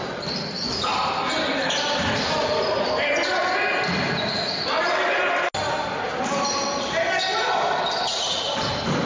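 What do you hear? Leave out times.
Live game sound in a large, echoing gym: a basketball bouncing on the hardwood under indistinct shouting from players and spectators.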